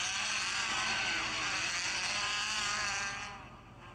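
Midget race car engines running hard as the cars pass, their pitch wavering, loud for about three seconds and then fading. Heard played back through a phone's speaker.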